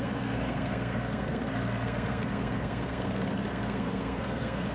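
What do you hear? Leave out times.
Yanmar 850 combine harvester's diesel engine running steadily as the machine drives along, a low, even hum.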